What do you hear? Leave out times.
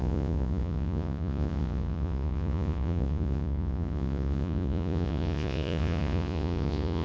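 Steady road and wind noise from a car driving at speed, with wind buffeting the microphone.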